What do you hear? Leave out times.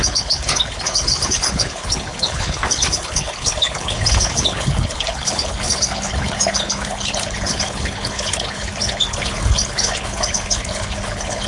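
Goldfinches and canaries twittering in quick clusters of short high chirps over a steady trickle of water from a garden birdbath fountain. A few knocks stand out.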